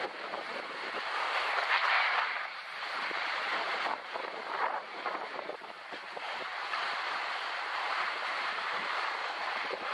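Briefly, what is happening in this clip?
Skis sliding and scraping over snow during a descent.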